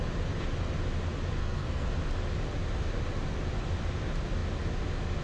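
Walt Disney World monorail train running at speed, heard from inside the passenger cabin: a steady low rumble under an even rushing hiss.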